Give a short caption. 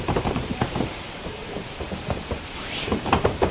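IKEA MALM king bed with SULTAN LURÖY wooden slats creaking and clicking under a person's shifting weight.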